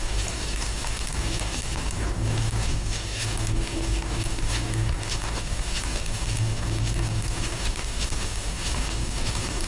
Hazel Tindall knitting with a belt, Aith, Shetland Islands, UK - Hazel Tindall - crowned the World's fastest knitter in 2008 - knitting with a traditional Shetland knitting belt
In 2008, Hazel Tindall won the International Championship for the World's Fastest Knitter, completing 262 stitches in under 3 minutes, which is completely amazing, and definitely a knitting speed to aspire to! In Shetland, knitters have traditionally knitted garments with the aid of a special belt. The belt is made of leather and has a stuffed cushion with holes in it, stuffed with horsehair. Into this stuffed cushion, the knitter can shove the end of a very long steel needle, freeing up the hand which would have otherwise held that needle, and holding the garment firmly in place while the knitter progresses with it. Many of the traditional Shetland garments such as "allovers" (sweaters covered all over with a coloured pattern) are knit on long steel needles in this way. Hazel has a beautiful collection of old knitting belts, many of which are worn and show signs of being damaged by repeatedly having sharp steel needles shoved into them!
7 August, 10:21